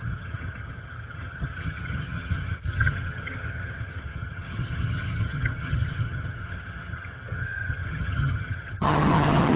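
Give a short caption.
Muffled low rumble of wind and river water picked up through a body-worn camera, with a few faint knocks.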